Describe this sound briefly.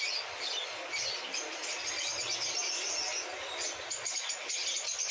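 Many caged birds chirping and twittering at once, a dense, unbroken chorus of quick high calls.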